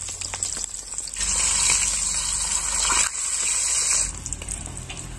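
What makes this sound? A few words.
frying oil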